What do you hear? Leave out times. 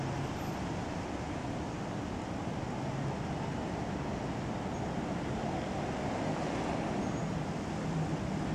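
Steady city street traffic noise.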